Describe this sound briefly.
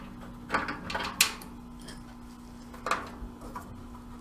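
A few small clicks and knocks.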